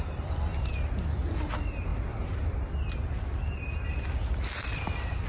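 Outdoor garden ambience: a steady low rumble, faint short bird chirps every second or so, and a few light clicks and rustles.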